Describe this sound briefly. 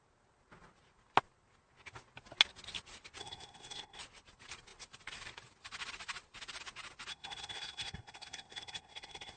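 Leather edges being sanded with a sanding block: dry scratching rubs in uneven strokes, broken by short pauses.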